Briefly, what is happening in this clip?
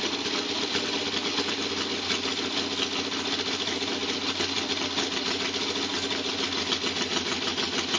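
Triumph parallel-twin drag-bike engine idling on its own just after a cold first-kick start, its first run after some 25 years in storage. The idle sounds choppier.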